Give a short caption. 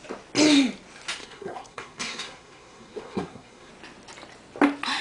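Boys drinking water fast from plastic bottles.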